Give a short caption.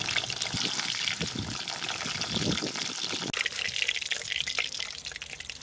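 Chitol fish dumplings sizzling as they deep-fry in hot mustard oil in a kadai.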